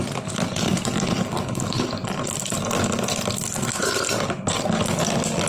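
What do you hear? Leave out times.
Crinkling plastic wrap around a block of frozen yellow ice, and the ice being bitten and crunched.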